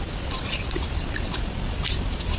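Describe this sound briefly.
Double-pointed knitting needles clicking and tapping against each other as stitches are worked.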